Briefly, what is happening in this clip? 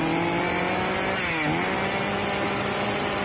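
A freshly rebuilt two-stroke chainsaw engine, with a new crankshaft and an aftermarket cylinder, is pull-started on its test run: a few short strokes of the starter cord.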